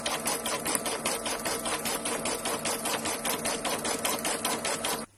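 Home embroidery machine stitching out a design at a rapid, steady rhythm of needle strokes, then stopping abruptly near the end as the design finishes sewing out.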